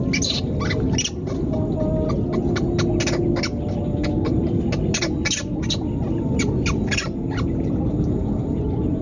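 Baby monkey calling with short, sharp high-pitched squeaks at irregular intervals, then two rising-and-falling squeaks near the end.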